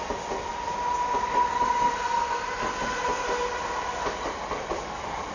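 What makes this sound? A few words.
electric train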